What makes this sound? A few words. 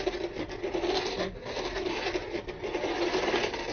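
toy motor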